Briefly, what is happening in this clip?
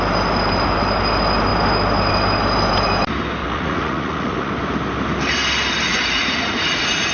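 An HST diesel power car draws its train slowly round a curve into the station, wheels clicking over rail joints under a low engine hum.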